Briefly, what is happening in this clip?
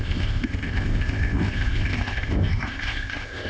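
Mountain bike riding a dirt forest singletrack: a continuous low rumble of wind on the handlebar-mounted microphone and knobby tyres rolling over packed dirt and leaves, with rattling from the bike.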